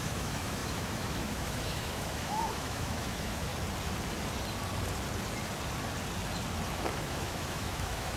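Light rain falling, a steady even hiss.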